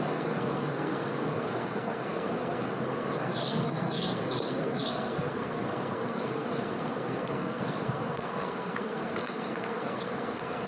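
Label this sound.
insects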